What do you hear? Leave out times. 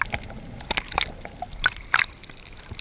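Underwater sound around a diver.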